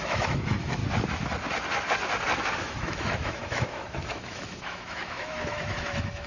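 A large herd of rabbits scampering over pavement around a running person: a dense patter of many quick taps over irregular dull thuds of footsteps.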